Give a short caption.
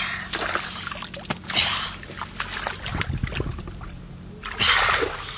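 Hands and a bamboo stick splashing and squelching in shallow muddy water, in irregular bursts, while someone gropes through the mud.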